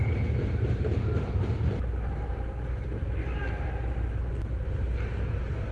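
Ice hockey game sound heard from a goal-mounted action camera: a steady low rumble of rink noise with a few sharp scrapes and clacks of skates and sticks on the ice, and distant players' voices.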